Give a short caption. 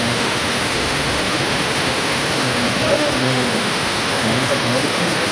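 A steady, even hiss with faint, indistinct voices underneath.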